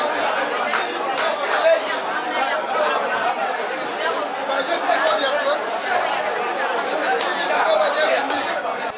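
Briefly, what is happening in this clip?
Many people talking at once, a steady crowd babble in a busy indoor space.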